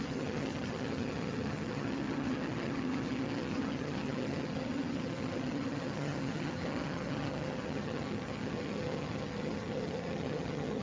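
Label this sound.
truck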